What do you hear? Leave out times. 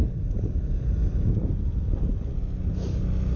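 Storm wind buffeting the microphone.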